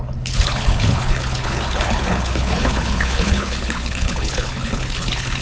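Water pouring and trickling off a boat-lift pump's intake hose and strainer basket as it is lifted out of the river, starting suddenly about half a second in, over a steady low hum.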